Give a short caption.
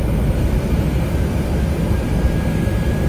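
Steady cabin noise of an Airbus A380 climbing after takeoff, heard from a window seat: an even, low rush of engines and airflow.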